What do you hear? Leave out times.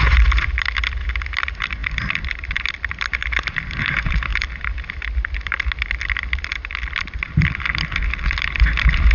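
Skis sliding and turning over snow, heard from a GoPro worn on the skier, with wind buffeting the microphone.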